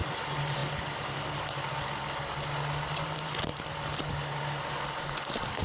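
Plastic courier mailer and taped cardboard box being torn and pulled open by hand: crinkling and tearing with many sharp crackles and a few louder snaps. A steady low hum runs underneath.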